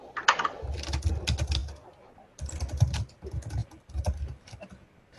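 Computer keyboard typing: faint runs of quick key clicks with short pauses, thinning out in the last second or so.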